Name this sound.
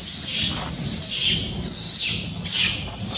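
monkey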